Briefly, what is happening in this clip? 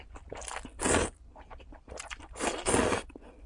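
Close-miked eating: crisp crunching bites and chewing of fried food, irregular throughout.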